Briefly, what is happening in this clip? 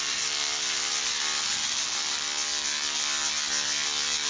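Tesla coil firing, its arc giving a loud, steady electrical buzz with a rapid ratcheting crackle.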